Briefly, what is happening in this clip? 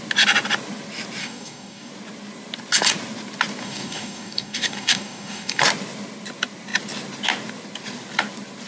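Pry tool worked around the seam of an Android tablet's back cover: the plastic snap clips click and pop loose one by one, with short scrapes of the tool along the edge.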